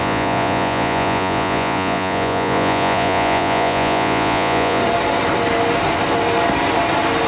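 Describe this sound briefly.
Sawmill band saw running steadily as it rips red meranti timber into boards, with a high blade hiss that comes and goes as the wood passes through the cut.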